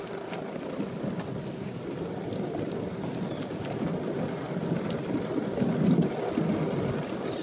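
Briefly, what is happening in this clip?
Bicycle rolling along a trail, its tyres and frame giving a steady rolling noise with light rattles as it passes from a paved path onto a wooden plank boardwalk.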